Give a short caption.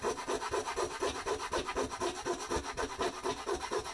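Small hand saw cutting through a wooden backing batten with rapid, even back-and-forth strokes.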